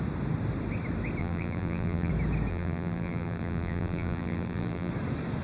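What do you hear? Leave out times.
Outdoor ambience: a steady low rumble of distant traffic noise and a constant high-pitched whine.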